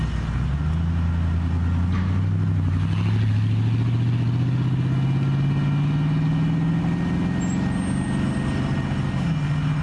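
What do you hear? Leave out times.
Freight cars rolling over a grade crossing with clicks and rumble.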